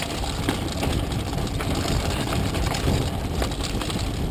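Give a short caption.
Mountain bike descending a rough dirt trail at speed.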